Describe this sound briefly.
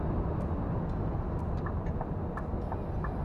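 Steady in-cab drone of a Scania R440 truck's six-cylinder diesel engine and tyre noise at highway speed.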